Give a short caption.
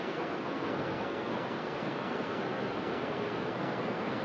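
Low surf breaking and washing over a flat sandy beach.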